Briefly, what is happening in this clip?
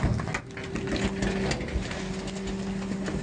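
Rear-loader garbage truck's hydraulic compactor working.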